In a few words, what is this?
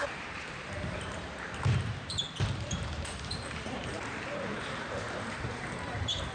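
table tennis ball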